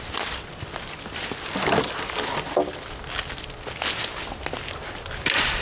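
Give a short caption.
Footsteps and rustling in dry fallen leaves, broken by a few sharp cracks and knocks of dead sticks being gathered and set down.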